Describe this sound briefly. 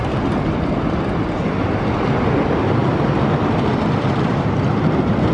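Custom Coasters International wooden roller coaster train running along its track.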